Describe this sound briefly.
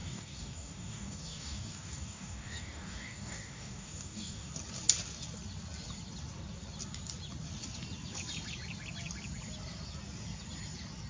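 Outdoor ambience.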